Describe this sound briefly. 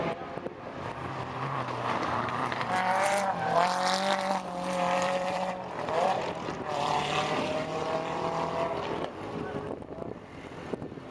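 Renault 8 race car engines revving hard on the circuit, the pitch climbing and dropping with each throttle lift and gear change.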